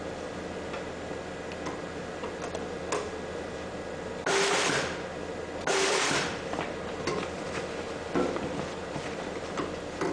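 Pneumatic automatic side-seaming machine letting off two short, loud hisses of compressed air about a second and a half apart, over a steady machine hum with a few light clicks.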